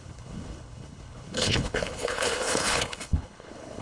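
Handling noise of a phone being picked up and moved: rustling with several sharp clicks from about halfway through, and a low thump near the end.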